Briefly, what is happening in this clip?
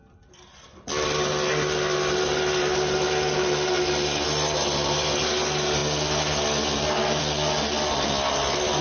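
Pneumatic needle scaler hammering against a steel truck frame rail, a steady loud rattling buzz as it knocks rust scale off the steel.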